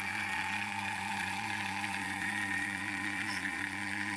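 Three-phase induction motor running steadily at speed on the bench, energised through a contactor: an even electrical hum made of several steady tones.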